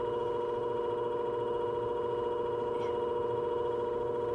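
Shear-sharpening machine running with its 1000-grit abrasive disc spinning free, no blade against it: a steady motor hum with a higher whine over it.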